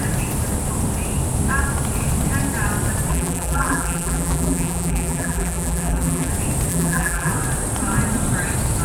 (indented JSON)
{
  "title": "Ojaveere, Neeruti, Valga maakond, Eesti - Ambience @ Maajaam after the Wild Bits festival",
  "date": "2018-07-22 20:02:00",
  "description": "Recorded inside a tent near Maajaam. Insects, birds, distant car sounds and airplanes. The voice is from Timo Toots's installation \"Flight Announcer\". Tascam DR-100mkIII with built in unidirectional microphones.",
  "latitude": "58.10",
  "longitude": "26.56",
  "altitude": "137",
  "timezone": "Europe/Tallinn"
}